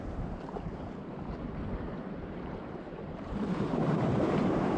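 Shallow ocean surf washing around the wader, with wind buffeting the microphone. It grows louder about three and a half seconds in.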